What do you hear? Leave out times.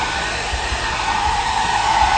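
Handheld hair dryer running steadily, blowing on a dog's coat: a continuous rush of air with a steady whine through it.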